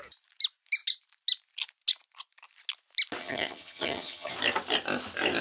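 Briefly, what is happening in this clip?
A string of animal calls: a long low moo, two shorter, higher calls.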